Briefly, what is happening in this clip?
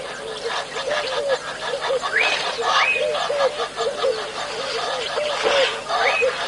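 Wild animals calling.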